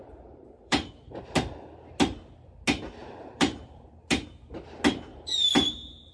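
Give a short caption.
Backyard consumer fireworks going off.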